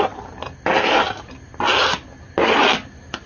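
Four rasping scrapes, about half a second each and roughly a second apart, as diced onion is scraped off a plastic cutting board into a pan.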